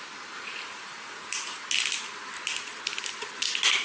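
A shaken bottle of carbonated raw makgeolli being cracked open: the plastic screw cap is twisted a little at a time, letting gas out in short hissing spurts with small cap clicks, starting about one and a half seconds in.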